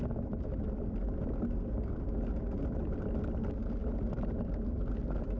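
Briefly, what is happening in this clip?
Steady, loud rushing noise of wind on the camera microphone mixed with the rolling of the rig being pulled at speed by a harnessed dog team over road and dirt track.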